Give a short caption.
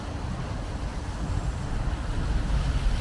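Outdoor street ambience: a steady hum of road traffic, with wind rumbling on the microphone.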